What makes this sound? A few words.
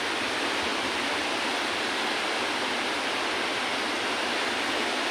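waterfall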